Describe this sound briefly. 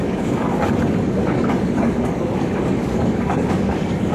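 Swarna Shatabdi Express running along the track: a steady rumble with wheels clicking over rail joints.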